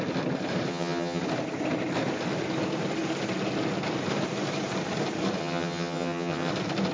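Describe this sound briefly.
Old-style threshing machinery, driven through a horse gear, running: a steady, dense mechanical clatter and rattle.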